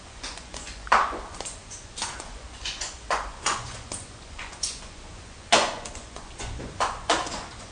Maribor, adit, drops
old unused adit at river Drava in Maribor, dripping drops